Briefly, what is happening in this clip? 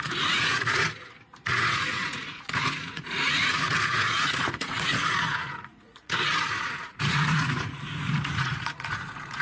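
Plastic toy cars, among them a toy monster truck, rolled and pushed by hand across a hard tabletop: a steady scraping, rolling noise with brief breaks as each car is stopped and moved again.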